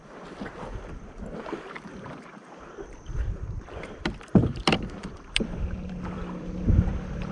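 Sharp knocks and bumps on a plastic kayak's hull, a few in quick succession just past the middle. From about two-thirds of the way through, a steady low hum joins in and holds.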